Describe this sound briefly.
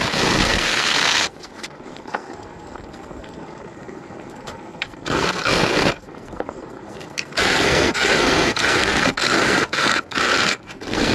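Gouge cutting the inside of a large blue pine bowl spinning on a wood lathe.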